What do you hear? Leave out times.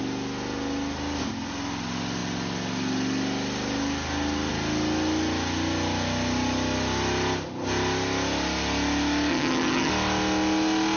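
Camaro SS V8 engine pulling hard through the gears, its pitch climbing and falling back at each shift, over and over.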